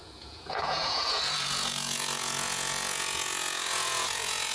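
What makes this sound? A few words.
bench grinder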